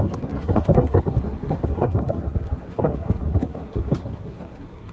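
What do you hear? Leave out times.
Ride in a moving golf cart: wind buffeting and rushing past, with the cart's loose clear plastic side curtains flapping and rattling in irregular knocks.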